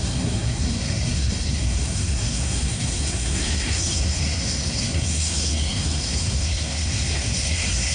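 Double-stack container train's well cars rolling past at steady speed: a continuous low rumble of steel wheels on rail.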